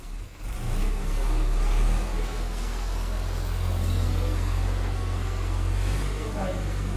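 A motor engine running, a low rumble that swells about half a second in and then holds steady.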